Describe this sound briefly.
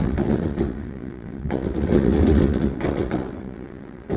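Aerial firework shells bursting: a series of sharp bangs.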